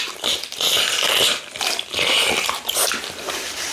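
Close-miked eating sounds of two people biting and chewing meat and fufu with ogbono soup, in irregular bursts.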